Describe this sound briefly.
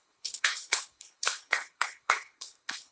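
Hands clapping.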